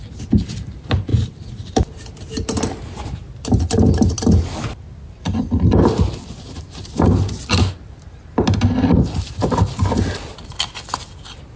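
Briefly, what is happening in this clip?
Small metal carburetor parts and a screwdriver clicking, tapping and scraping against the carburetor body and a wooden workbench, with gloves rustling, during a carburetor rebuild.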